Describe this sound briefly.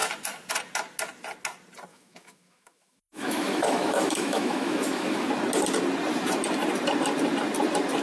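Clicks and knocks of a plastic toddler-trike seat being fitted onto its metal seat post and its clamp knob worked.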